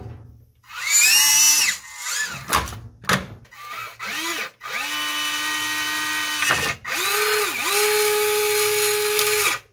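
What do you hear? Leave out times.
A hobby servo whines through an aluminium spur-gear train in repeated short bursts, rising and falling in pitch each time, as it swings a claw to clamp and lift a steel 1-2-3 block.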